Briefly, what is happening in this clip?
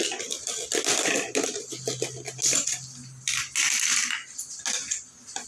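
Thin plastic drinking bottle crackling and crinkling as it is cut with scissors and handled, in an irregular string of sharp crackles.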